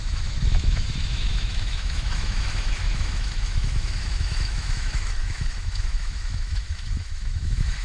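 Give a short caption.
Wind buffeting the camera's microphone as a skier glides downhill, a steady low rumble, with the hiss of skis sliding over packed snow.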